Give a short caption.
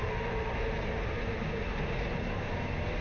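Steady rumble of wind and road noise from a moving bicycle, with a hum that slowly rises and falls in pitch.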